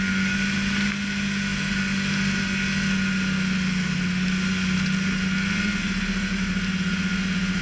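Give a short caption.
Snowmobile engine running hard through deep powder snow, holding steady high revs.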